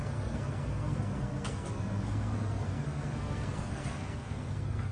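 Steady low mechanical hum under a broad hiss of background noise, with a faint click nearly two seconds in.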